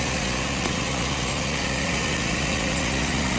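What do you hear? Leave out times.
Bandit SG40 stump grinder's engine running steadily under a loud, even drone.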